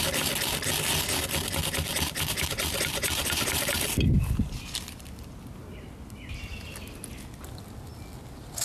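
Ferrocerium rod scraped rapidly and repeatedly with a knife, throwing sparks onto dry leaf tinder to light a fire. The scraping stops about halfway through with a low thump, and after that only faint background sound remains.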